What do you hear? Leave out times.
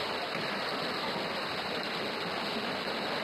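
Heavy hailstorm: hailstones pelting the pavement and street in a loud, steady clatter of countless small impacts.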